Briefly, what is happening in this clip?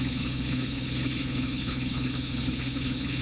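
Cessna 210's six-cylinder piston engine and propeller running steadily in flight, a constant low tone heard from inside the cabin.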